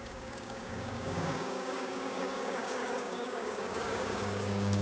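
Flying honeybees buzzing, a steady hum of wingbeats, with a louder, lower buzz that swells near the end and then cuts off.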